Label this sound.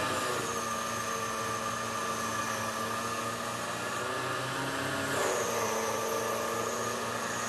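table saw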